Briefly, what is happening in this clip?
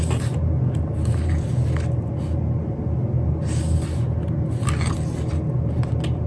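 Paper and packaging from an album being handled.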